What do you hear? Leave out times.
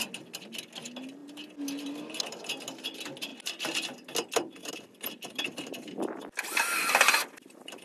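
Cordless drill driving a screw to fasten a rain gutter.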